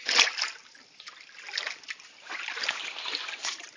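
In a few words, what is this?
water splash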